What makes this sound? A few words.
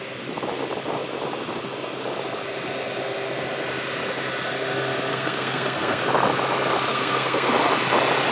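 tractor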